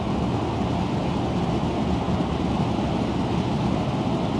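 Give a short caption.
Strong wind buffeting the microphone on a ferry's open deck, a steady low rushing rumble, mixed with the ship's engine running and its wake churning.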